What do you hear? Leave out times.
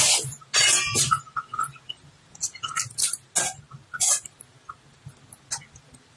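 Raw shrimp being handled and deveined over a metal pot, shells crackling and scissors and knife clinking against the pot: a string of short clicks and knocks.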